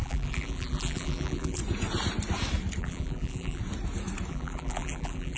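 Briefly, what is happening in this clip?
Baby macaque chewing and smacking on longan fruit, making scattered small clicks over a steady low rumble.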